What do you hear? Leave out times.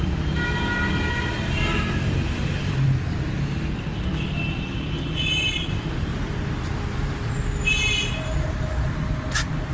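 Steady low rumble of street traffic.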